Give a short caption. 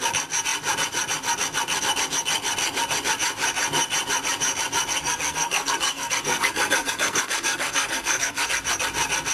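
A hand file stroking back and forth along the edge of an old steel axe head clamped in a vise, sharpening the blade. A few faint clicks come first.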